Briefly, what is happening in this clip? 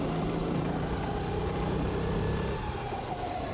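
Sodi RT8 rental kart's engine at racing speed, revving up along each straight and dropping away into each corner, about half a dozen times.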